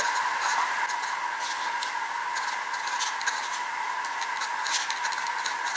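Platinum 3776 Century fountain pen's fine 14k gold nib writing on paper: a faint run of small, quick, irregular scratches as the letters are formed, over a faint steady hum.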